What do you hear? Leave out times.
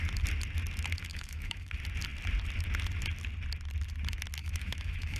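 Strong wind buffeting the microphone of a deck-mounted action camera on a sailing yacht in heavy weather, a steady low rumble, with sea spray spattering against the camera housing in many small irregular hits over a rushing hiss of water.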